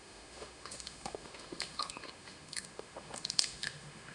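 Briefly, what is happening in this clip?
A person bites into a crisp round matcha biscuit close to the microphone.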